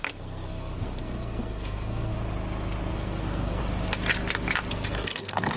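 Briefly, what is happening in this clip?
A car tyre rolling over hard plastic toy soldiers and toy vehicles on asphalt, the plastic cracking and snapping in clusters, over the car's running engine.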